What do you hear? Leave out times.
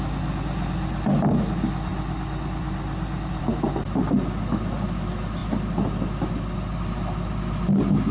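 Doosan DX225LC crawler excavator's diesel engine running steadily.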